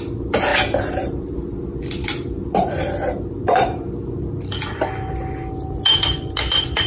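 A squeeze-handle cookie scoop scraping and clicking in a stainless steel mixing bowl as it scoops crumbly crust dough. Then, in the last couple of seconds, a metal spoon clinks sharply with ringing against glass mason jars as the dough is pressed in.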